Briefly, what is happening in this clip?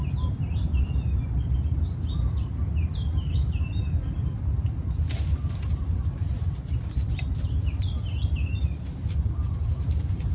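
Birds chirping and calling steadily over a low steady rumble.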